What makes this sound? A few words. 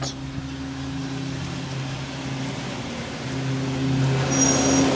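engine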